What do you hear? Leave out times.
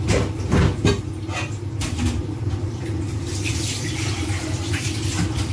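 Lidded pot of soup boiling on a gas burner: a steady low hum with bubbling.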